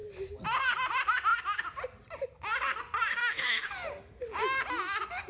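A baby laughing in three bouts, each a quick run of high-pitched laughs.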